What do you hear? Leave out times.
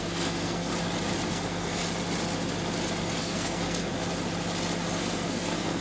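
IMT 577 DV tractor's diesel engine running steadily under load as it drives and pulls a SIP Tornado 80 corn picker through standing maize, with the picker's mechanism clattering along beneath.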